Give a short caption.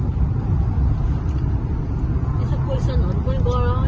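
Steady low drone of a car travelling at motorway speed, heard from inside the cabin: engine and tyre road noise.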